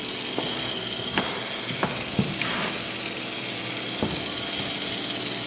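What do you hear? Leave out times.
Small electric motor of a K'nex camera dolly running with a steady hum, its plastic gears and drive clicking now and then as it inches the camera along its track.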